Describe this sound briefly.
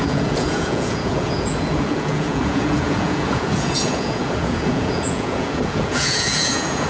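SNCB double-deck passenger train running past, its wheels rumbling and clacking over the rails. The wheels squeal.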